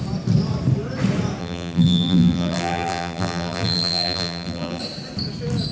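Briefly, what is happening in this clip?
Basketball being dribbled on a hardwood court during a game, with repeated bounces, short high sneaker squeaks and players' voices echoing in a large hall.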